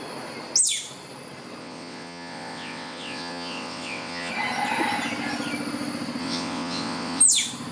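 White (albino) squirrel giving two sharp, high calls that fall steeply in pitch, each lasting a fraction of a second, one near the start and one near the end: calling for a mate.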